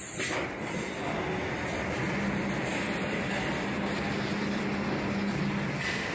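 PCB vacuum loader running: a pneumatic air hiss cuts off with a click about half a second in, then steady machine running noise, with a low hum through the middle.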